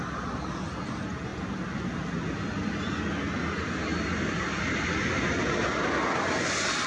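Steady background hum of outdoor engine noise, with a passing vehicle swelling louder near the end.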